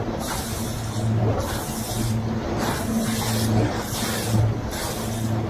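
Small boat's engine running with a steady low hum, under a wash of wind and water noise.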